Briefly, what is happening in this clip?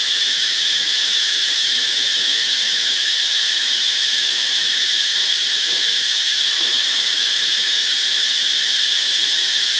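Loud, steady high-pitched drone of an insect chorus that never breaks or changes.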